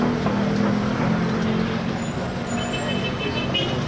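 A road vehicle's engine running steadily with a low hum, mixed with the dense crackle of distant fireworks.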